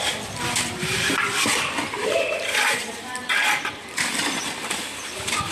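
Scattered sharp clinks and knocks, like dishes or utensils being handled, with a voice heard briefly now and then.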